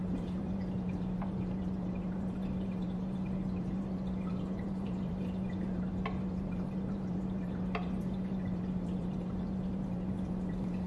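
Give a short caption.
Steamed milk pouring from a metal pitcher into an espresso cup.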